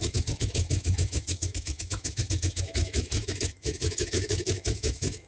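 Knife blade scraping the scales off a large rainbow trout in rapid, repeated strokes.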